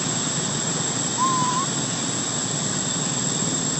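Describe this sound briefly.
Insects giving a steady, unbroken high-pitched drone over a constant hiss.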